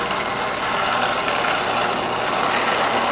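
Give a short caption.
Lionel Santa Fe U36B O gauge toy diesel locomotive running laps on three-rail track: a steady electric motor hum and wheel rumble.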